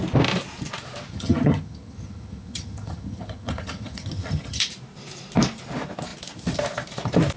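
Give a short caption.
Plastic clicks and knocks as battery leads are plugged into a Traxxas EZ-Peak LiPo charger and its buttons are pressed. The charger answers with two clusters of short high beeps.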